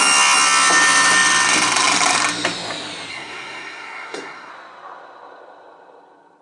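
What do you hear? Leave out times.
Table saw running with its blade being wound up through a wooden zero-clearance throat plate, cutting its own slot in the insert.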